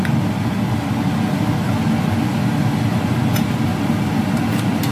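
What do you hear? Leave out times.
Kitchen scissors snipping through a fried glutinous rice flour pancake with a crisp crust.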